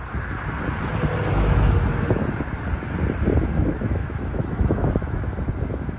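Highway traffic running past at the roadside, with wind buffeting the microphone; the vehicle noise swells to its loudest about one and a half seconds in.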